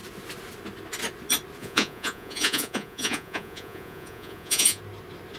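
Metal parts of a partly stripped planer thicknesser being handled: a string of sharp metallic clicks and clinks, irregular, the loudest near the end.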